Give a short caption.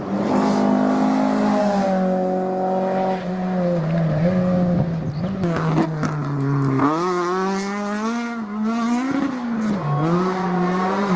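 Rally car engines revving hard along a stage, the pitch climbing and dropping as the drivers change gear and lift off the throttle, with quick up-and-down revving in places.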